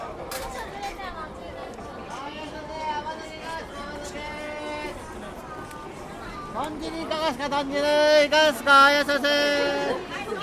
yatais@Meiji Shrine
A yatai is a small, mobile food stall in Japan.